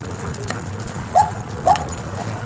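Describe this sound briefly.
Dogs barking and yipping in short, sharp calls while playing.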